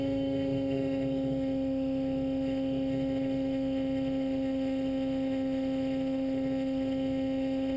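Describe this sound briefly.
RC model plane's motor and propeller running at steady cruise throttle, heard from on board.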